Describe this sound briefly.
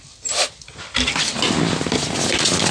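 A litter of English setter puppies whining and yelping.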